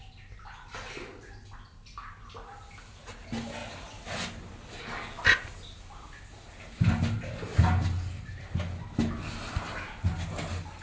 The city museum of Aarau made some parts of the tunnels accessible for the public. Here you here a walk through the narrow tunnel.
Aarau, Switzerland, 14 March 2016, 14:00